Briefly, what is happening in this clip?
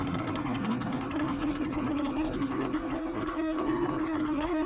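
A dirt-bike or ATV engine idling, loud and steady in pitch throughout.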